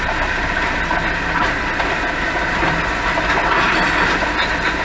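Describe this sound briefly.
Faun Rotopress rear-loader garbage truck working a bin: a steady mechanical drone.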